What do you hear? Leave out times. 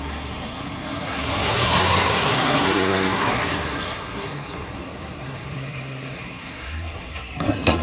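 Peterbilt 348 rear-load garbage truck running.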